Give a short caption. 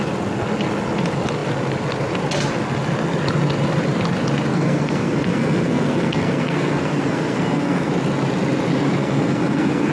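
HO-scale model railroad car rolling along the track, a steady rumble of its wheels on the rails with scattered clicks as it crosses rail joints and turnouts.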